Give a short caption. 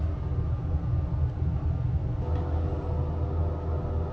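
Steady low hum of room background.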